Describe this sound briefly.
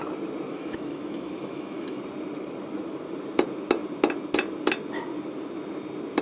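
Ball-pein hammer striking a small piece of hot steel held in tongs on an old sledgehammer head used as an anvil.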